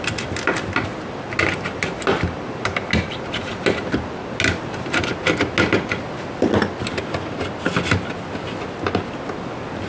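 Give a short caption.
Laptop motherboard parts being handled by hand on a work table: scattered sharp clicks, taps and light scrapes of plastic and metal.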